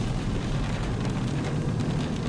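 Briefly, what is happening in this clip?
Car driving on a wet road in rain: steady road noise with rain hitting the windshield.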